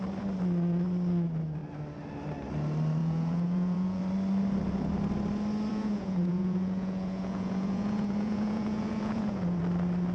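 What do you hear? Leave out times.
Classic Formula Ford's 1600 cc Ford Kent four-cylinder engine at race speed, heard onboard: the engine note climbs steadily through each gear and drops sharply at each gear change, several times, with wind rushing past the open cockpit.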